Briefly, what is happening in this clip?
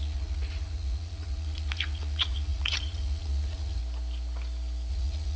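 A person chewing a mouthful of burger with the mouth closed.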